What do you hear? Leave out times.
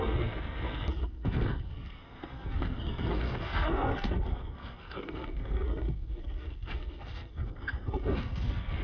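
Strong wind buffeting the microphone.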